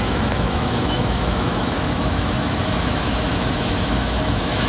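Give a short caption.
Steady machine-shop din.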